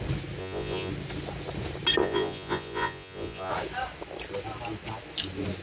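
A plate set down on the table with one sharp clink about two seconds in, then lighter clinks of dishes and a metal spoon against a ceramic bowl, over faint background voices.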